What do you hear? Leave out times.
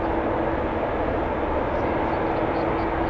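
Distant jet engines of a departing Airbus A330-300 climbing away.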